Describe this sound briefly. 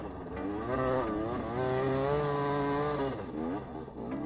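Dirt bike engine revving hard under load on a steep climb.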